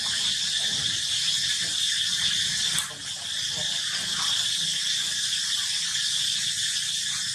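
Steady, high-pitched insect chorus droning without a break, with one brief dip a little over two and a half seconds in.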